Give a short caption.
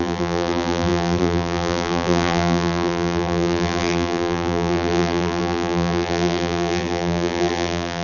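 Sydney Trains Oscar (H set) electric multiple unit running along the platform close by: a steady rumble of wheels on rail with a held motor hum and a few faint clicks.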